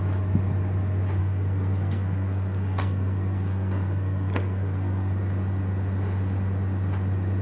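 A steady low mechanical hum, of the kind a fan or air-conditioning unit makes, with a few short wet slaps and clicks as pieces of spice-coated meat are pressed down into the pot by hand.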